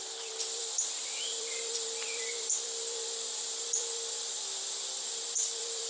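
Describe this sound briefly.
Steady high-pitched insect chorus of a summer field.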